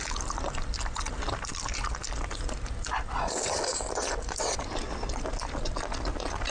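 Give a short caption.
Close-miked eating: biting and chewing of sauce-coated chicken and noodles, with many short, sharp clicks of teeth and mouth scattered through.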